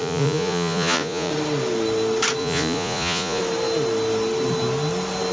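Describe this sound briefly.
Upright vacuum cleaner running on carpet.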